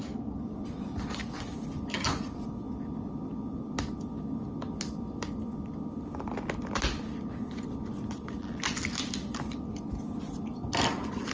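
Scattered small clicks and taps of a cardboard trading-card hanger box being worked open by hand, the sharpest about six and a half seconds in, over a faint steady hum.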